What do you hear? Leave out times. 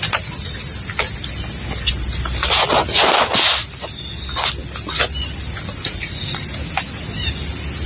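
Steady high-pitched chorus of forest insects, with brief rustles and knocks of leaves and branches being handled.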